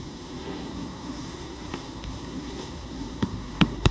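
Handwriting on an iPad touchscreen: faint scratching with a few light taps, the sharpest ones in the last second or so.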